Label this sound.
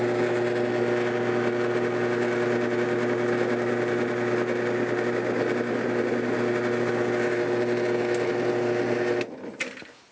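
drill press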